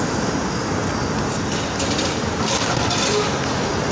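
PCC streetcar rolling away along its tracks, a steady low rumble of running noise, with a short hiss and a click about three seconds in.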